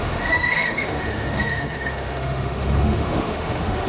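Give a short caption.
Gypsy jeep driving along a narrow, rough lane.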